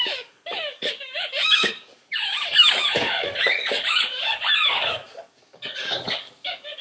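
A puppy's squeaky toy squeaked over and over in quick, rapid runs as she chews and shakes it, nearly continuous in the middle with a brief pause near the end.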